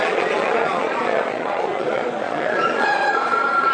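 Poultry at an exhibition clucking, with a rooster crowing in a long held note near the end, over the chatter of a crowd.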